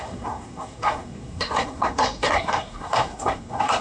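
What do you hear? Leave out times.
Scattered light clicks and knocks of hands handling the opened plastic housing of a Nemtek Wizord 4 electric fence energizer.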